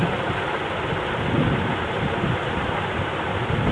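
Steady background noise, a low hiss and rumble with no speech.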